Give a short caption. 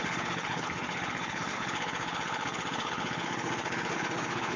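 Frontier OS23 portable bandsaw mill's petrol engine running steadily while the band blade is pushed through an ironbark log.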